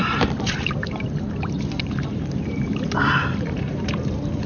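Hands splashing and scooping in shallow muddy water while digging into a mud bank, with water trickling and a cluster of sharp wet clicks in the first second. A brief loud vocal sound cuts in about three seconds in.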